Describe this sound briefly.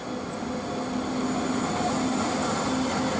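Red SBB electric locomotive approaching and passing close, with a steady electric hum and the rumble of wheels on rails.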